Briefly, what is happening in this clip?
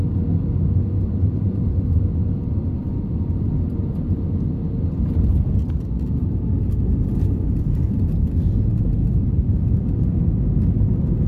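Steady cabin noise of an Airbus A321 on its landing approach, heard inside the cabin from a seat over the wing: a loud engine and airflow rumble with a faint steady whine.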